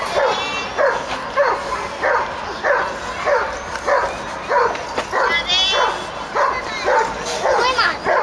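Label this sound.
puppy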